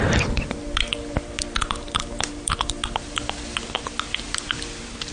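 Close-miked ASMR plucking sounds: an irregular run of sharp clicks and snaps, several a second, the loudest about a second in.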